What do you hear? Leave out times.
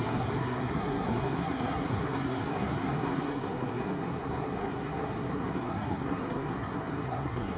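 Truck engines running, a steady mixed noise with no single event.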